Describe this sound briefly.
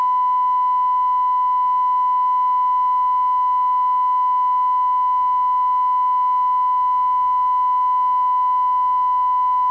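BBC1's post-closedown line-up tone: a steady, unbroken 1 kHz tone over a black screen, the sign that the channel has closed for the night while its transmitter is still on air.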